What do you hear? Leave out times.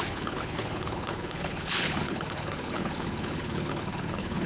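Fishing boat's outboard motor running steadily at trolling speed, about 3 miles an hour. A few short hisses come over the drone.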